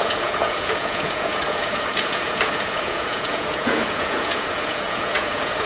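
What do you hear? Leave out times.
Flour-dusted chicken wings deep-frying in a pot of hot oil: a steady sizzle dotted with many small pops and crackles.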